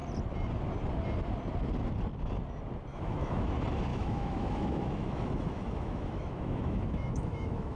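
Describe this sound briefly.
Wind buffeting the camera's microphone in flight under a paraglider: a loud, steady rush of air.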